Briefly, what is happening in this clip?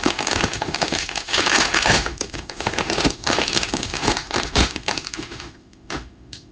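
Foil wrapper of a 2023 Score football card pack being torn open and crinkled.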